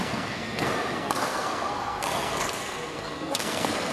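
Badminton rally: rackets striking the shuttlecock about five times, each a sharp crack spaced roughly a second apart or less, over a steady hiss of background hall noise.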